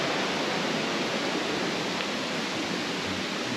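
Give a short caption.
Steady rushing water noise with no separate events.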